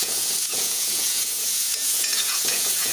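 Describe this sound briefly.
Sliced bitter gourd frying with a steady sizzle in a metal pan.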